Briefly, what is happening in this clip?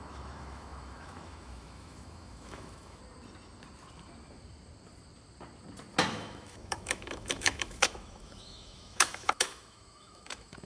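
Sharp clicks and knocks as a rider handles a scooter's ignition key and controls with gloved hands.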